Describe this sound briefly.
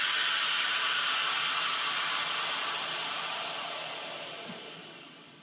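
Henkelman Boxer 42 chamber vacuum packer ending its cycle.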